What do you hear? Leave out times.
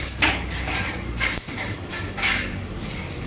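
Steel square tubing clanking and clinking as pieces of a welded bed frame are handled and set on a metal-framed work table: about nine irregular ringing knocks.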